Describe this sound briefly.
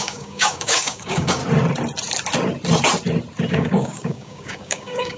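Masking tape being pulled off the roll and pressed along an aluminium boat's gunwale: faint, irregular crackling rips, taps and handling clicks.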